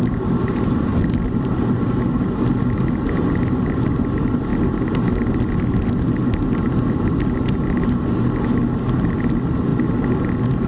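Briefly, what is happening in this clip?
Steady travelling noise of a moving vehicle at constant speed, with an even hum.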